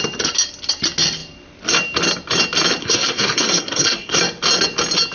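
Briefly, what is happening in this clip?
Repeated metal clinks and knocks of clamp bars being loosened and lifted off an aluminium belt-fastener installation tool.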